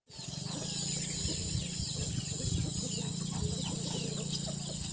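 Birds chirping with many quick high calls over a steady low hum.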